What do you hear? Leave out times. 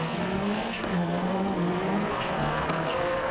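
Rallycross supercar engines racing, the engine note rising and falling as the cars accelerate and shift through the corners, over a steady rush of tyre and track noise.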